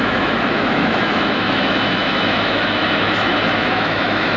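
Jet aircraft engines running at a steady level, a dense rushing noise with a thin high whine above it.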